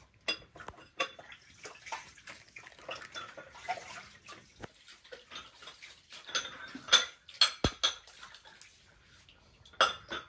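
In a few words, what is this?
clattering objects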